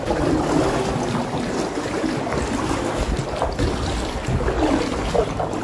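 Water sloshing around a canoe being paddled, with wind rumbling on the microphone.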